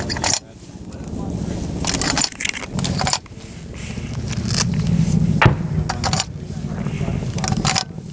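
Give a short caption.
Sharp metallic clicks and clacks of an M32 40mm revolver-type grenade launcher being handled and loaded, its frame opened and cylinder worked, about a dozen separate clicks with a low wind rumble underneath.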